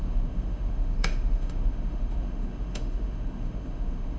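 Two sharp metallic clicks, about two seconds apart, as a C-clip is clipped onto the neck of a double-profile euro lock cylinder with a pliers-type clipping tool, over a steady low hum.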